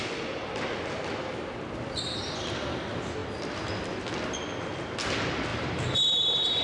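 Indoor hockey play in a sports hall: sharp knocks of sticks and ball that echo in the hall, over steady crowd and hall noise, with a few short high squeaks. About a second before the end a referee's whistle blows and holds.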